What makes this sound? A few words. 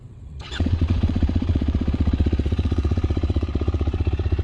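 dirt bike engine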